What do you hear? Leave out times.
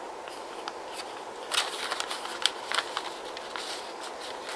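Origami paper rustling and crackling faintly as hands fold and press its flaps: irregular small crisp crinkles and taps, a few sharper than the rest.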